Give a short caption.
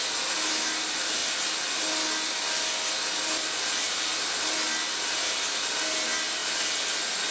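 Elio Valeri 4M/65E copy lathe's sanding device working turned wooden pieces: a steady, even hiss of abrasive belts rubbing on the spinning wood, with a faint machine hum underneath.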